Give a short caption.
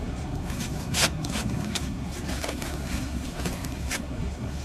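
Light rustling and a few sharp clicks from hands unwrapping and handling a packed item, over a low steady hum.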